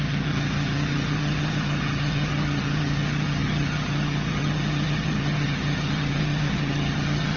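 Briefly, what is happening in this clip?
Yamaha PowerStroke 3100 PSI gas pressure washer's small engine running steadily.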